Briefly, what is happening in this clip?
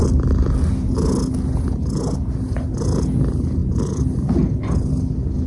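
Domestic cat purring steadily while being stroked, the purr swelling and fading in a regular rhythm with each breath.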